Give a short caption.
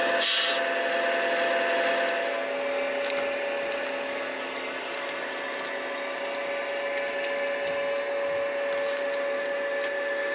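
Electric model diesel switcher locomotive running.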